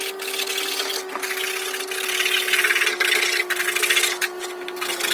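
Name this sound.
saw blade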